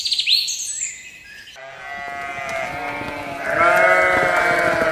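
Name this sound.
sheep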